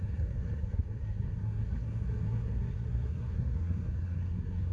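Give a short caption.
BMW R1200GS flat-twin motorcycle engine running under way, recorded on the bike.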